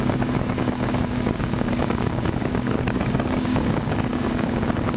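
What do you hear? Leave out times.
Multirotor camera drone's propellers and motors running, heard from the drone itself: a steady hum of unchanging pitch with a thin high whine and a rush of air over it.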